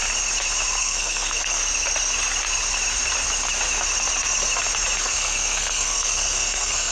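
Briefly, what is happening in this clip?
Insect chorus with a steady high-pitched chirring, from a soundscape recorded in a natural habitat.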